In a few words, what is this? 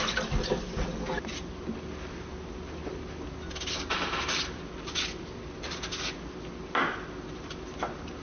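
water tap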